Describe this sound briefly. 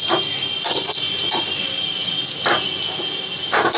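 Egg paratha frying on a flat tawa and being pressed and turned with a spatula: many irregular sharp clicks and taps.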